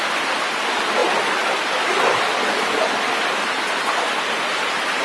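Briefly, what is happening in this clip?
Steady hiss of rain falling on the river's surface.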